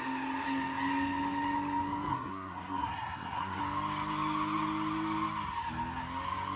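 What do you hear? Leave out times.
Drift cars on track: engines held at high revs, the pitch swinging up and down as the cars slide, with tyre noise underneath.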